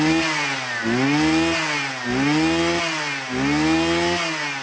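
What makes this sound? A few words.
brush cutter engine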